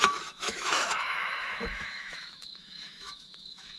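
Crickets chirping as a steady high trill, with a few sharp metallic clinks in the first second as the lid of an aluminium camping mess tin is handled and lifted off. A brief hiss follows and fades out by about halfway.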